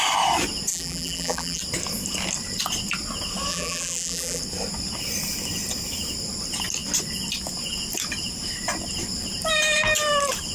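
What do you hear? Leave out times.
Eating sounds of fried buffalo chicken eaten with the fingers: scattered small lip smacks and clicks.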